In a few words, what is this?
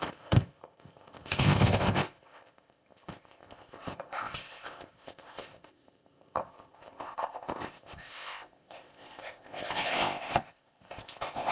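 paper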